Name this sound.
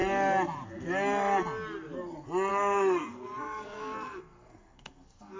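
human voice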